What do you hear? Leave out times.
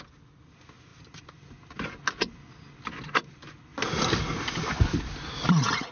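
Clothes and fabric rustling, with scattered knocks and clunks, as a person clambers through the cramped cabin of a van between the front seats.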